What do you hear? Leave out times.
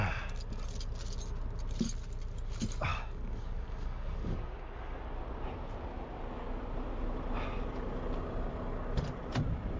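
Heavy diesel semi truck idling steadily.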